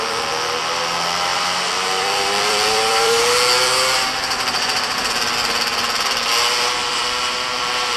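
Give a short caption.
Small engine of a racing minimoto, revving up and down as it is driven through corners.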